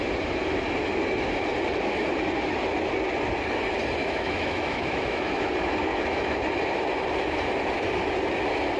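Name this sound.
freight train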